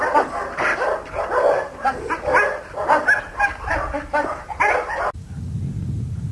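A dog barking rapidly and repeatedly at a man in protection training, about two barks a second. About five seconds in, the barking cuts off abruptly and a steady low rumble follows.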